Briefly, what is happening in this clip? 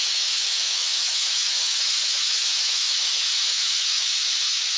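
Sandblasting nozzle blasting abrasive grit against a boat's underwater hull to strip it: a loud, steady hiss of compressed air and sand.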